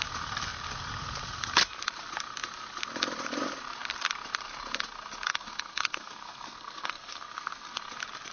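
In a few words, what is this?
motorcycle engine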